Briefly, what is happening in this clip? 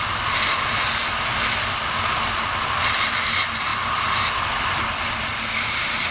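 Wind rushing over a helmet-mounted camera's microphone during a parachute canopy descent, steady and loud.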